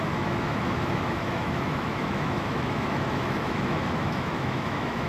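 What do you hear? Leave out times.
Montréal Metro Azur rubber-tyred train running at speed between stations, heard from inside the car.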